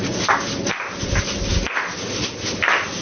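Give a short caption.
Asalato (kashaka) clacking.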